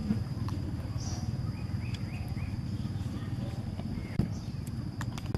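Outdoor ambience: a steady high insect drone over a low rumble, with a few short chirps about two seconds in and scattered sharp clicks, more of them near the end.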